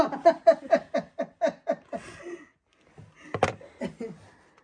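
A person laughing in a quick run of short 'ha-ha' bursts for about two seconds, then a single sharp click about three and a half seconds in.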